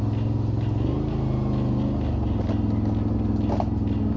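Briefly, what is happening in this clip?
A vehicle engine running steadily at low revs.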